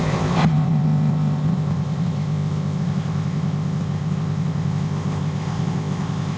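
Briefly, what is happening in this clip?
A purestock dirt-track race car's engine, heard from inside the cockpit while racing: a loud, steady engine note whose pitch eases off and climbs again in a few places as the throttle is lifted and reapplied.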